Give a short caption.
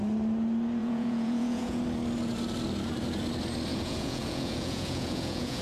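Alcohol-burning, turbocharged Case IH light super stock pulling tractor engine at full throttle on a pull, with a high whistle over the engine note.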